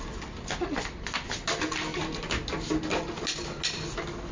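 Sticks batting an empty plastic bottle and knocking on a concrete floor: a string of sharp, irregular clicks and knocks.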